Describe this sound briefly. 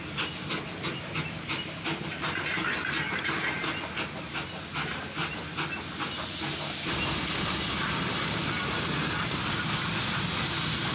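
L&YR 'Pug' 0-4-0 saddle tank steam locomotive working a short goods train.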